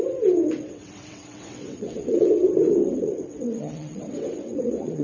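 Domestic pigeons cooing: low, rolling coos repeated in several bouts, one bird with its neck feathers puffed out as it calls.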